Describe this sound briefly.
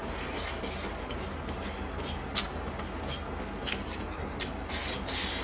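Close-miked chewing of stir-fried green pepper, with many short crisp clicks from the mouth.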